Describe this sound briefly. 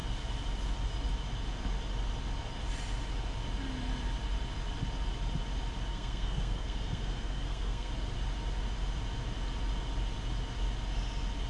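Steady low rumble of a car's cabin while the car sits still.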